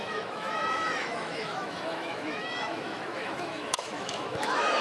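Softball crowd chatter and shouting fans, then a sharp crack of a bat hitting the ball about three and a half seconds in, and the crowd's voices swell as the ball goes foul toward the dugout.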